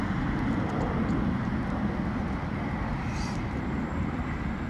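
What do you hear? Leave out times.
Steady city road-traffic noise, an even rumble of passing vehicles.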